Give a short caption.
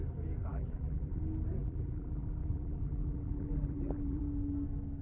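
Hyundai Rotem Hyderabad Metro train heard from inside the coach as it runs along the elevated line and slows into a station. There is a steady low rumble, with an electric whine of several tones that slowly shifts in pitch, and a few sharp clicks.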